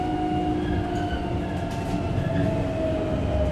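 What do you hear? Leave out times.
Traction motors of a Keikyu 1500-series train with a Toyo IGBT-VVVF inverter, whining in several tones that slowly fall in pitch as the train slows on its approach to a station, over the running and rail noise inside the passenger car.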